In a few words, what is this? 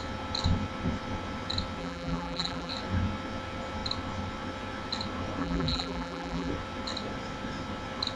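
room tone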